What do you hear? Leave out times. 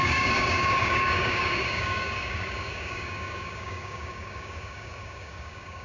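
Electric regional push-pull train of red double-deck coaches passing on the track.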